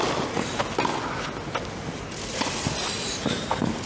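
Tennis rally on a grass court: a serve, then sharp racket-on-ball hits about a second apart, with softer ball bounces and players' shoes on the grass between them.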